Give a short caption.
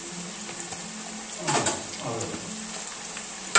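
Banana slices deep-frying in hot oil: a steady sizzle.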